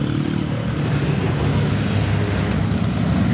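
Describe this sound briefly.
A column of motorcycles riding past, their engines running together in a steady low drone.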